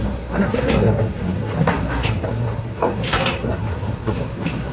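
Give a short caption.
Footsteps of several people going down a steep staircase: irregular knocks and scuffs, uneven in pace, with a faint low rumble underneath.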